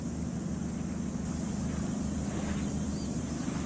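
Steady low drone of a ship's engine with a light wash of wind and water noise.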